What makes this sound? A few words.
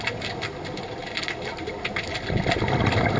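scuba bubbles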